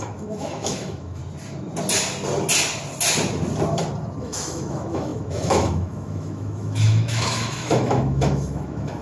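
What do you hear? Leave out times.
Indistinct talking, mixed with repeated short knocks, clicks and scrapes from hands working with electrical cables overhead.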